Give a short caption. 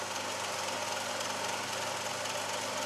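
Bridgeport milling machine running steadily, its spindle motor giving an even hum with several steady tones, while a drill spot drills holes in a steel plate.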